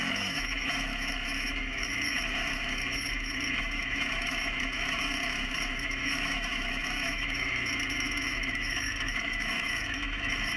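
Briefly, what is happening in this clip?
KTM 990 Adventure R motorcycle being ridden, its V-twin engine and drivetrain running steadily, with mechanical noise throughout.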